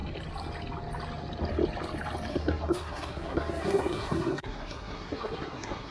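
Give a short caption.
Water trickling and splashing along the hulls of a small sailing trimaran under way.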